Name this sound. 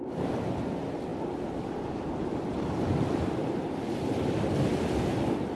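noise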